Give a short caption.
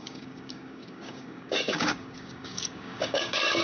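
Channel-lock pliers scraping and clicking against a Nissan 350Z's washer fluid level sensor as it is forced out of its tight rubber grommet, over a steady low hum.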